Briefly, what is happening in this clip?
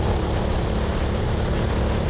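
Racing kart engine running hard, heard up close from the kart itself, its pitch shifting up and down as the kart is driven through corners.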